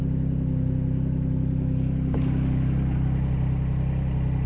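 Diesel engine of a heavy machine running steadily at idle, with one faint click about two and a half seconds in.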